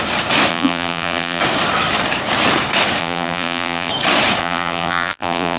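Leafy plant stems rustling as they are gathered by hand, with a few sharp snaps of stems breaking or being cut. The two loudest snaps come about three seconds in and a little after four seconds.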